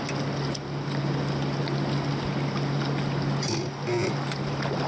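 Lake ambience around a kayak: a steady low hum with light water and paddle splashes and a few small clicks and knocks.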